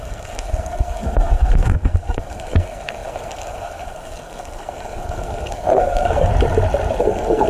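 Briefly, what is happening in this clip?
Underwater sound heard through a camera's waterproof housing: a low, muffled wash of water with a few sharp knocks.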